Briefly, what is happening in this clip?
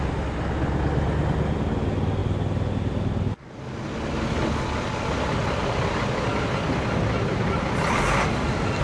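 Classic Scania trucks' diesel engines running as the trucks drive slowly past one after another, with several short hisses of air brakes.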